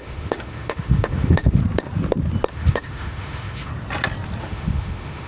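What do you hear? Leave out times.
Knife chopping herb stalks on a round wooden cutting board.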